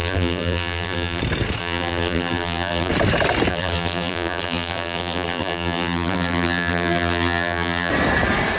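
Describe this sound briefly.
A Specialized Turbo Vado e-bike being ridden on pavement: a steady rush of wind and rolling noise, with scattered clicks and rattles from the bike.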